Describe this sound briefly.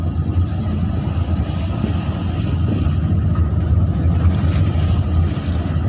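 Car engine and tyre rumble heard from inside the moving car's cabin, steady throughout.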